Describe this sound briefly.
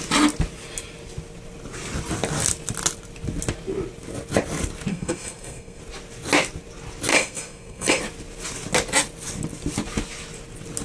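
Kitchen knife cutting a Mexican squash on a plastic cutting board.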